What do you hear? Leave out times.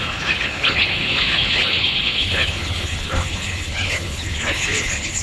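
A flock of magpie geese honking, many short calls overlapping, with high chirps of other birds above them.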